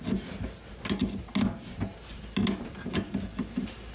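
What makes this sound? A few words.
wrench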